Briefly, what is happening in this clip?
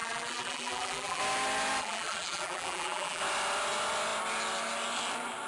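Engines of several historic single-seater racing cars accelerating out of a corner one after another, overlapping and repeatedly rising in pitch as they rev through the gears.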